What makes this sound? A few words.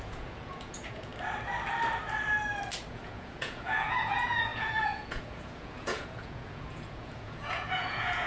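rooster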